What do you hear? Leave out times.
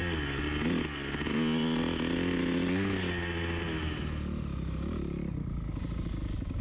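A Honda motocross bike's engine revving up and down under throttle as it is ridden along a dirt trail and across grass, its pitch rising and falling with each burst of throttle.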